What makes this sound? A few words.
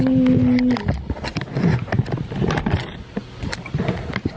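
camera handling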